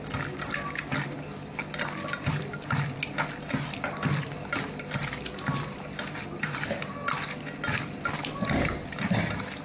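A hand mixing raw chicken pieces into a wet marinade in a steel bowl: soft, wet sounds as the pieces are squeezed and turned, with many small irregular clicks.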